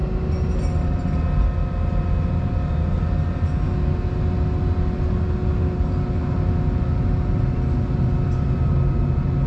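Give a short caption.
Volvo 235EL excavator's diesel engine and hydraulics running, heard from inside the cab.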